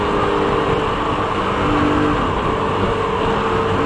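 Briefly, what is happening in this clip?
Motorcycle engine running at a steady cruise, with steady wind and road noise from riding.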